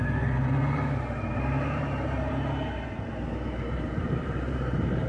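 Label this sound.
pickup truck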